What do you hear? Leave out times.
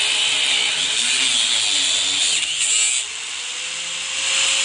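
Angle grinder with a cutoff disc cutting into the metal rear fork of a bike frame: a loud, steady grinding hiss.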